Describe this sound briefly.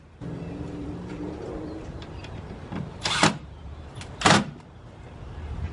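Cordless drill driving screws through an OSB board into wooden legs.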